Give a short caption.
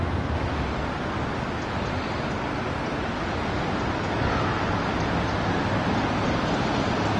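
Steady road and engine noise of a car driving slowly along a city street.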